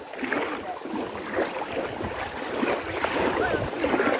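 Small waves lapping at the shoreline, with bathers' voices chattering in the distance.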